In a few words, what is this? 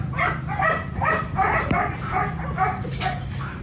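dog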